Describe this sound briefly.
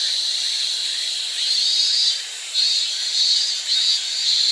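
Cicada singing.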